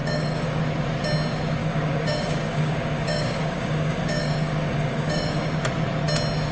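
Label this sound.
car chime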